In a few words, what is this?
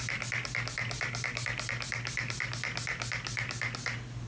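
spray bottle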